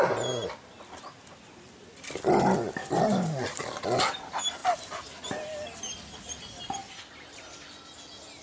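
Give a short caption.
Dog barking in loud, drawn-out barks.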